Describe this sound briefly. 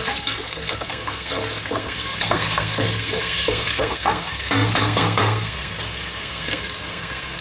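Sliced onions frying in oil in an aluminium pressure cooker, sizzling steadily while a wooden spatula stirs and scrapes against the pot.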